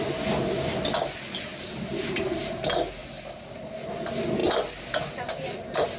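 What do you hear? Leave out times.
Stir-frying in a wok.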